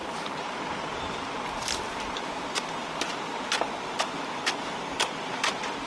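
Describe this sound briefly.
Garden hoes chopping and scraping into loose, stony soil, each stroke a short sharp knock.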